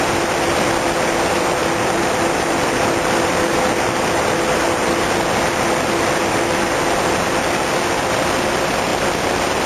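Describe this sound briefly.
Twin brushless electric motors and propellers of a Multiplex TwinStar II RC plane running steadily in flight, as two steady whining tones, under heavy wind rush over the plane's onboard camera microphone.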